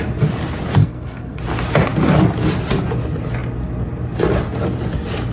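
Cardboard box and foam packaging being handled: rustling and scraping with a few short knocks as a foam-wrapped filament dryer is slid out of its carton and set on the bench.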